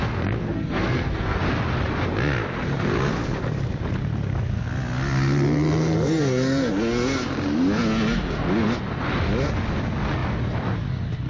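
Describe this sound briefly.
KTM 250 EXC TPI single-cylinder two-stroke engine revving up and down under hard riding, the revs climbing and dropping in waves several times, over constant wind rush on a helmet-mounted camera.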